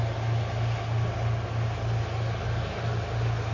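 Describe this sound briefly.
Three diesel-electric locomotives hauling a long loaded coal train approach, their engine drone growing steadily louder.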